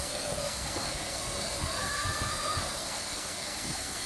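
Outdoor ambience of a busy swimming pool: faint, distant chatter of bathers over a steady low rumble of wind on the microphone.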